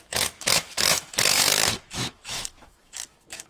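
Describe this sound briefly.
Milwaukee Fuel cordless impact wrench hammering on a car's crankshaft pulley bolt to undo it, in a string of short trigger bursts.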